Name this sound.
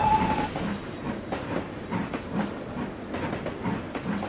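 steam locomotive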